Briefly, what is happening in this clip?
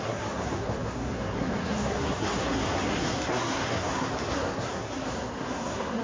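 A double-stack intermodal freight train's container-laden well cars rolling steadily past close by. Their wheels make a continuous loud rumble, with occasional sharp clicks as they pass over the rail joints.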